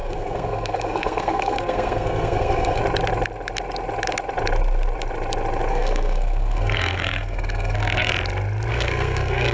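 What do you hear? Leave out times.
Yamaha SR400 single-cylinder four-stroke engine running on the move, heard through heavy wind and rain buffeting the bike-mounted camera.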